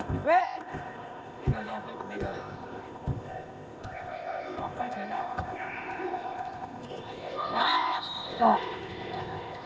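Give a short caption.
A basketball bouncing on a wooden court as it is dribbled, with repeated sharp knocks through the whole stretch.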